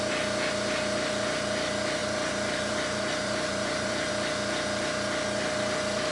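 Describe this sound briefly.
Air compressor running steadily, with a constant hum and a fast, even low chugging underneath.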